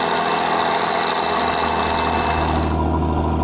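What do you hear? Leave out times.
Massey Ferguson 1200's Perkins six-cylinder diesel running steadily under load while pulling a four-furrow plough.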